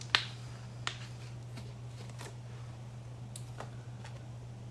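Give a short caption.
Low steady hum with scattered small clicks and ticks over it.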